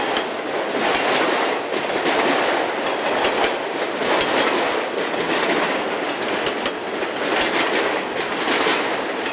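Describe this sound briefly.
Freight train of autorack cars rolling past close by: a steady rush of steel wheels on rail, with regular clicks as the wheels cross the rail joints.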